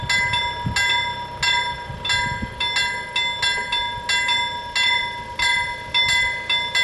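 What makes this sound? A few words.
crossing bell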